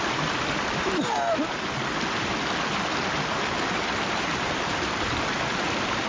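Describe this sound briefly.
Shallow river rapids: water rushing and splashing steadily over rocks.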